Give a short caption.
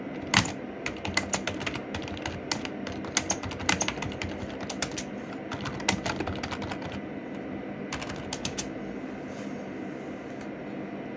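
Typing on a keyboard: irregular runs of key clicks broken by short pauses, over a steady low hum.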